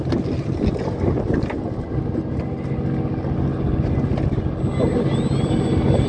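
Fishing boat's engine running steadily, a low, even hum. A faint high whine that rises in pitch comes in about five seconds in.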